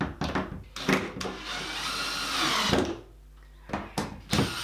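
Cordless drill-driver running in a few short bursts and two longer runs, driving the screws that clamp an in-ceiling speaker into the plasterboard ceiling. The first long run sags in pitch as it ends.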